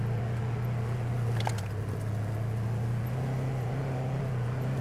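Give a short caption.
A vehicle engine running steadily at low speed while driving, its low drone wavering slightly.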